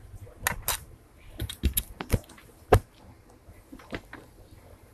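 Irregular sharp clicks and taps, a dozen or so scattered unevenly, from hands handling things close to the camera while working lotion into slime.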